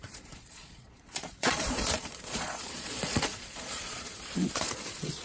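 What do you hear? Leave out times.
Plastic shrink wrap crinkling and tearing as it is peeled off a hardback book. A few sharp crackles come first.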